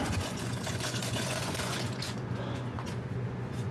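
Cellophane wrapper of a baseball card pack crinkling and crackling as it is torn open by hand, busiest in the first two seconds, then thinning to faint rustles and clicks.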